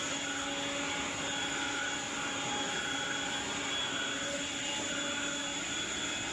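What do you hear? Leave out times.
Handheld leaf blower running steadily at full speed with a high whine, blowing dirt and clods of dried mud across a concrete floor.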